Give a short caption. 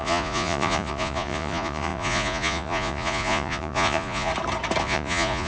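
Tucher & Walther T 731 tin-toy shipyard's mechanism running, its linkages and moving worker figures clattering in a fast, steady rattle over a steady whirring note. The drive pulley is being turned by hand.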